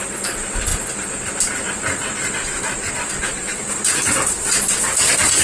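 Dogs panting as they play-wrestle, the panting quicker and louder over the last two seconds, with a short whine right at the start.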